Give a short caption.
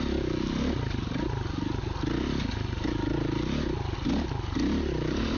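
Husqvarna FE 501 enduro motorcycle's single-cylinder four-stroke engine running as it is ridden, its pitch rising and falling constantly as the throttle opens and closes.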